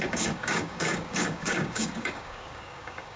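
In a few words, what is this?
ratchet wrench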